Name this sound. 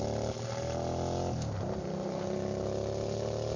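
motorcycle engine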